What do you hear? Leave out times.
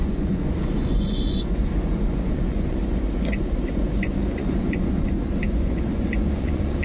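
Steady low rumble of a car's engine and tyres at highway speed, heard from inside the cabin.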